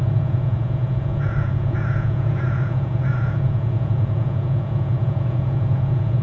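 A bird cawing four times in an even series, about two calls a second, over a steady low hum.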